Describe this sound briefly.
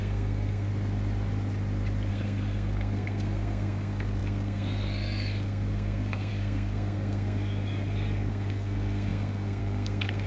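Steady electrical hum of aquarium equipment, such as a filter or air pump.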